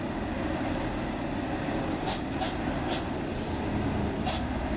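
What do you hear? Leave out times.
Diesel engines of heavy Hino dump trucks running as they move slowly down a steep dirt track.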